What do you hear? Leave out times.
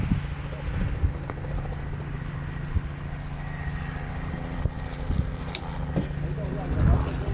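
Helicopter rotor blades and engine heard from a distance as a steady low drone.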